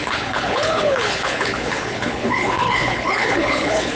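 Indistinct talk and chatter of people in a large hall, with a few sharp clicks in the first second or so.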